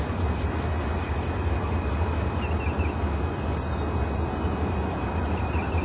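Steady low rumble and hiss of open country, with faint songbird chirps twice, a few quick high notes each time, about two and a half seconds in and again near the end.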